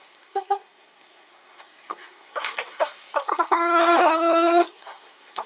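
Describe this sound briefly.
Bantam chickens clucking in short calls.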